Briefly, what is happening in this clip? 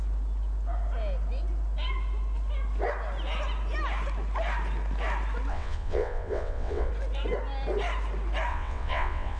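Three-month-old border collie puppy barking and yipping again and again in short, pitch-bending calls, over a steady low rumble.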